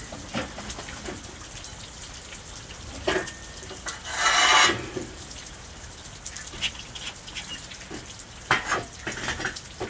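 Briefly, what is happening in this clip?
Rain falling during a thunderstorm.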